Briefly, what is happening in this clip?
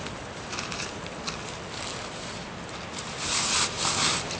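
Steady rain pattern under crisp rustling and crinkling of a nylon dry bag and rain poncho as they are handled.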